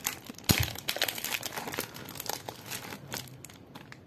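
A soap bar's wrapper being torn open and crumpled off by hand: a dense run of crinkling and tearing crackles, sharpest a little under a second in and thinning out near the end.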